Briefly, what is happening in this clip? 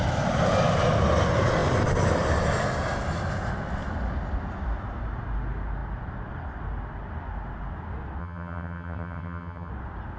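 Embraer ERJ-175 twin-engine jet on landing approach passing low overhead.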